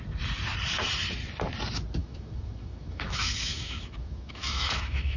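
Pages of a small Pentalic sketchbook being turned and smoothed by hand: several faint paper rustles and slides, with a few light ticks in between.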